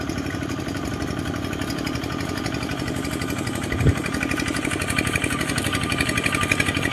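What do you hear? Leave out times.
Single-cylinder diesel engine of a walk-behind two-wheel tractor, running steadily under load as it drags a levelling board through paddy mud. It grows louder as it comes closer.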